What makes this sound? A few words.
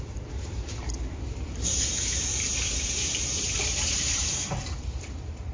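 water tap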